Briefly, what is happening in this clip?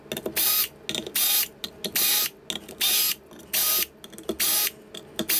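KIMO cordless drill/driver running in short bursts, one after another, as it backs out the Phillips screws holding a speaker's terminal plate.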